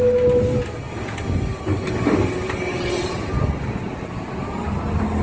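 Heavily loaded Hino FM2P 22-wheeler truck's diesel engine running as the truck passes close and pulls away, with a low rumble throughout. A steady high tone cuts off about half a second in.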